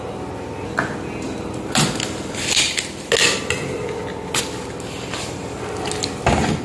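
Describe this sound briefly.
Sharp clicks and taps of a soldering iron and desoldering tools handled on a circuit board and workbench, about seven, irregularly spaced.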